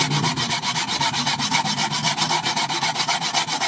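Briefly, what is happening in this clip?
Freshly forged steel digging blade, made from a disc plough, scraped rapidly back and forth across a sharpening block in steady strokes.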